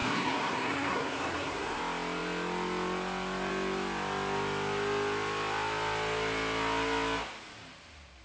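A 400-cubic-inch Ford Cleveland V8 race engine running loud and steady on an engine dyno. It shuts off sharply near the end, and the sound dies away.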